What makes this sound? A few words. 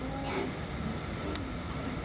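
room noise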